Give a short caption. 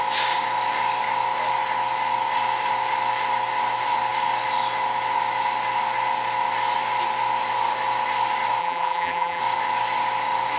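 A steady hum at one high pitch.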